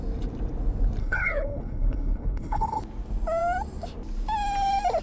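Italian greyhound whining and crying in four high, varied cries: a falling one, a short one, a rising one, then a longer held cry that breaks off. A car's low rumble runs underneath.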